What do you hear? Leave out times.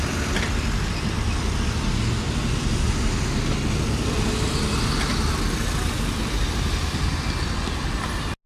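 Double-decker city buses passing close by, engines running with tyre and road noise, over steady street traffic.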